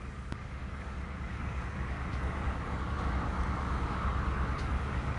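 A motor vehicle's engine idling: a steady low rumble that grows gradually louder, with a single sharp click about three-quarters of half a second in.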